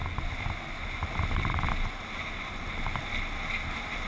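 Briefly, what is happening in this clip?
Ford F-150 pickup truck driving slowly over a rough, sandy dirt track: a steady low rumble of engine and tyres with wind noise on the microphone.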